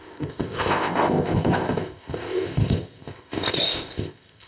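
Handling noise from a cardboard box and a plush cat-tree pad being pulled out of it: irregular rustles and soft knocks, with a sharper crisp rustle about three and a half seconds in.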